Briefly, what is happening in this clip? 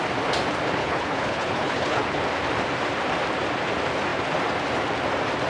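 Steady rain falling on corrugated metal roofs, an even hiss with a few louder single drips.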